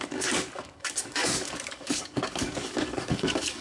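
Plastic shrink wrap on a model kit box crinkling and tearing as it is slit and pulled open with a metal file, in a run of short, irregular rustles.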